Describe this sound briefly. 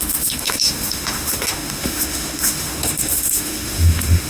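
Devon Rex cat biting and chewing chunks of raw venison, a close, dense run of irregular smacks and clicks.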